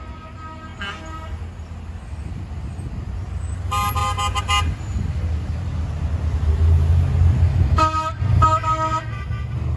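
Tow truck horns sounding as the trucks drive past: a quick series of toots about three and a half seconds in, then two more horn blasts about seven and a half seconds in. Under them is the low rumble of heavy truck engines, growing louder as a truck passes.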